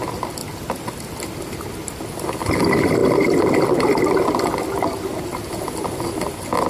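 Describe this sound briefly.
A scuba diver breathing through a regulator underwater.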